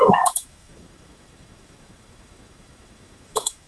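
A computer mouse clicking twice in quick succession near the end, a double click, with one click about half a second in; otherwise near silence.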